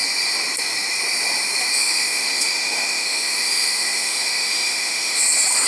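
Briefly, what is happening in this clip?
Night insects chirping in a steady, high-pitched chorus, with a few sharp clicks.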